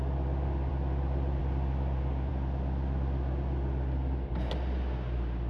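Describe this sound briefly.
2017 Ford Mustang Shelby GT350's 5.2-litre flat-plane-crank V8 idling steadily.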